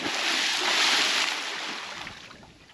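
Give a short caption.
A person jumping into a lake.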